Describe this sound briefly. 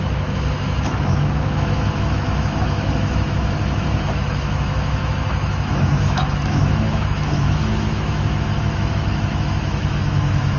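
Geoprobe direct-push drill rig running steadily, its engine and hydraulics working as the drive head is lowered.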